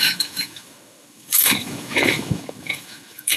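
Crunchy veggie straws being bitten and chewed, with irregular crackling crunches; the loudest is a sharp crunch about a second in.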